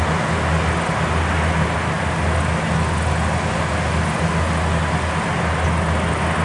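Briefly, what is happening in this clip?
PKP class ET22 electric freight locomotive standing with its auxiliary machinery running: a steady, loud, low drone.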